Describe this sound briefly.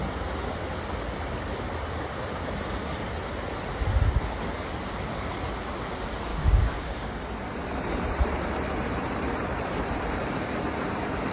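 Small woodland stream running over rocks, a steady rushing wash of water.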